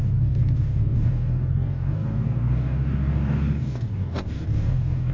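Tractor diesel engine running, heard from inside the cab, its pitch shifting a little as it is driven, with one sharp click about four seconds in. The exhaust needs welding up, which the owner says makes it quite loud.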